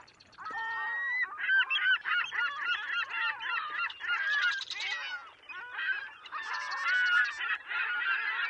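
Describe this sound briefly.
Gulls calling: a fast run of yelping calls.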